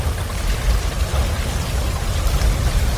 passage sous la cascade du troue noir avec un hydrophone